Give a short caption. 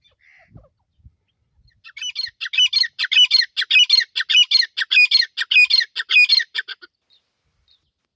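Grey francolin calling.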